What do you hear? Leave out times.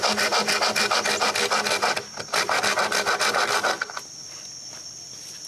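Hand saw cutting through green bamboo.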